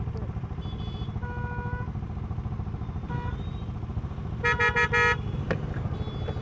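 Vehicle horns honking in traffic over a motorcycle's steady engine and wind rumble while riding. There is a short honk about half a second in and two louder honks in quick succession about four and a half seconds in.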